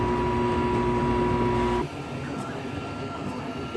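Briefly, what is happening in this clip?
Flashforge Adventurer 5M 3D printer printing at its full actual speed, with a steady whine over the running of the fast-moving print head.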